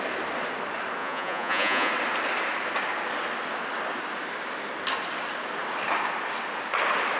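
Ice hockey play heard in the rink: a steady wash of skates scraping the ice and arena noise, with sharp clacks of sticks and puck about one and a half, two and a half and four and a half seconds in. The sound gets louder near the end.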